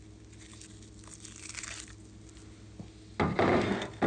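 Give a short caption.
Glossy slime with glitter and toppings being handled, making short bursts of sticky crackling and tearing.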